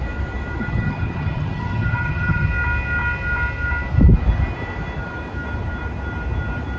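Distant train rumbling under steady high tones, with a ringing that pulses about three times a second for a second or two, and a single thump about four seconds in.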